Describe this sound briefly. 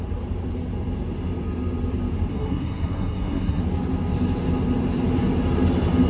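Rail Cargo Carrier series 2062 diesel-electric locomotive running light past at close range: a steady engine drone with a deep hum.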